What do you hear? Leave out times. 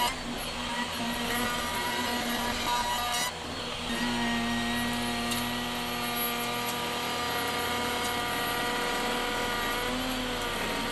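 Skil 14-amp router with a 2-inch flattening bit running steadily and cutting wood as it is slid across a board in a router sled, surfacing the board flat. A steady motor whine sits over the rasp of the bit in the wood, with small shifts in pitch as the cut loads and unloads the motor.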